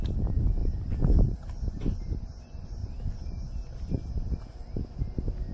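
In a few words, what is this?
wind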